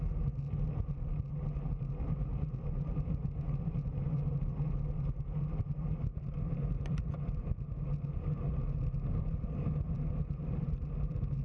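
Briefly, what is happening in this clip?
Steady rush of wind and road noise on a low-mounted action camera moving along a paved street. Three faint clicks come through.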